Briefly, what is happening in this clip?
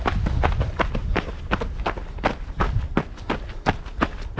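Running footsteps on a gravel dirt track.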